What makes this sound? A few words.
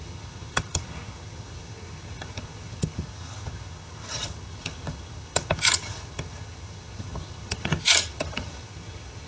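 phone keyboard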